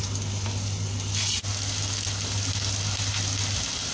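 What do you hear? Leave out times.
Egg-dipped bread squares sizzling in hot oil in a frying pan. A few light knocks sound as pieces are set into the pan.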